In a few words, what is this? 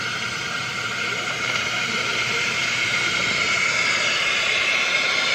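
radio static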